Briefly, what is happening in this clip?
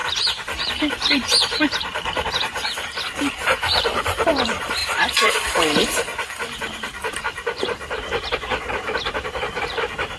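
A Rottweiler panting steadily.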